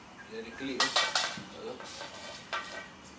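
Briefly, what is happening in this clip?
A bike travel bag's hard-plastic bike mount and metal rail clattering and knocking as they are handled and lifted out of the bag: irregular clicks, clacks and light metallic clinks.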